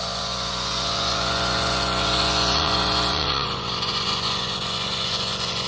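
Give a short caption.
A Komatsu G260 two-stroke brush-cutter engine (34 mm bore) runs at working speed, driving a 90 mm long-tail pump through a gearbox.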